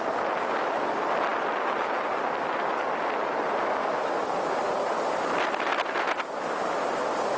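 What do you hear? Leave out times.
Small motorboat under way: a steady rush of wind buffeting the microphone and water moving past the hull.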